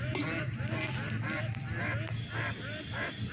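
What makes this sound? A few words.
waterfowl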